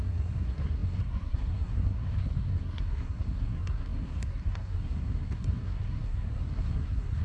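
Steady low rumble of a Norfolk Southern freight train with its diesel locomotives, heard from far off, with scattered faint clicks over it.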